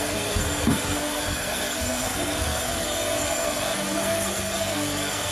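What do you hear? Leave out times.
Steady mechanical hum.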